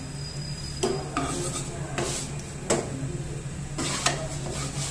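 A wooden spatula scrapes and taps on a flat griddle pan (tawa) as a chapati is pressed and turned: several short scrapes and knocks about a second apart, over a steady low hum.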